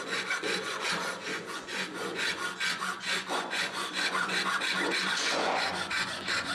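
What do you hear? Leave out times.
Fine-bladed hand fretsaw cutting ornaments out of a three-layer Boulle marquetry veneer packet, in quick, even rasping strokes.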